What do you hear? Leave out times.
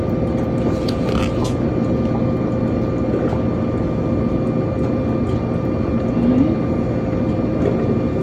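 Cuisinart DCC-450BK drip coffee maker brewing: a steady hiss and gurgle of water being heated and pushed through, over a faint steady hum.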